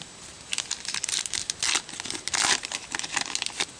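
Wrapper of a 2013 Topps Magic Football card pack crinkling and tearing as it is opened, a rapid run of crackles with two louder ones in the middle.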